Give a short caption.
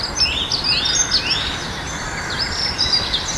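Small birds chirping in repeated bursts of quick, high, downward-sweeping notes over steady outdoor background noise.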